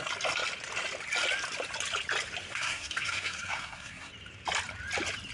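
Pond water splashing and trickling as a fishing net is dragged through it and lifted. The sound is uneven, made up of many small splashes.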